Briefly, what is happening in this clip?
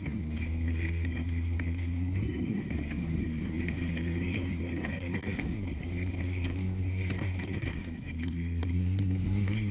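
Ultra4 race car's engine running hard, heard from inside the car while it drives fast over rough desert.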